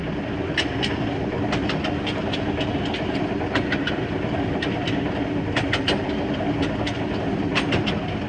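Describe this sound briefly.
Small 1909 0-6-0 well-tank steam locomotive running along 760 mm narrow-gauge track, heard at the front of the engine: a steady running noise with frequent sharp clicks of the wheels over the rail joints.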